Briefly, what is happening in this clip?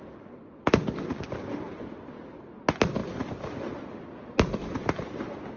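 World Class Lone Star Lunatic, a 200-gram consumer fireworks cake, firing single shots one after another, about five in all.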